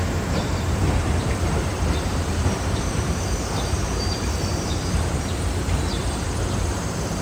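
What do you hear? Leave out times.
Low steady rumble of distant electric trains creeping along depot sidings, easing off slowly, with scattered short high chirps over it.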